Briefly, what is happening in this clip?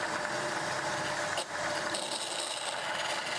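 Wood lathe running while a hand-held turning tool scrapes and cuts the spinning wooden goblet blank: a steady scraping hiss over a constant whine.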